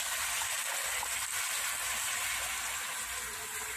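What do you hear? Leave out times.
Chicken pieces and ginger sizzling in a stainless-steel pot as they are stirred with a spatula, with a few scrapes and clicks.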